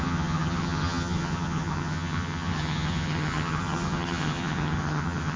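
Steady hum of road traffic, cars going by on a busy road.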